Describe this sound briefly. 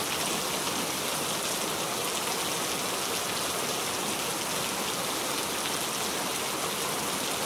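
Steady rain falling on leafy foliage: an even hiss with scattered drop ticks.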